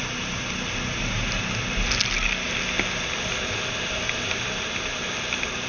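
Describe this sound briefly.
Thirty-foot jet boat running at speed: a steady engine and water-jet drone under loud rushing wind and spray.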